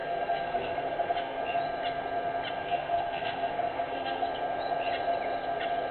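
Steady electrical hum with faint hiss, with many short, high chirps scattered irregularly over it.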